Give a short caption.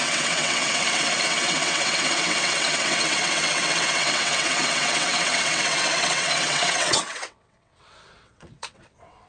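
Battery-powered cordless drill running steadily at speed, drilling out mounting holes.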